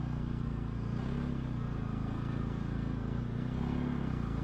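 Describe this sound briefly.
Bajaj Pulsar NS200's single-cylinder engine running hard on the move. The revs climb and fall back several times as the throttle is opened and closed.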